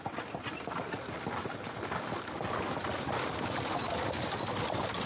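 Horse hooves clip-clopping, fading in quietly from silence and growing louder.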